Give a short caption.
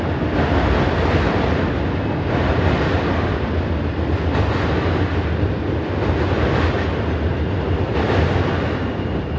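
Diesel freight train crossing a steel truss railroad bridge: a steady low rumble of locomotives and intermodal container cars rolling over the span.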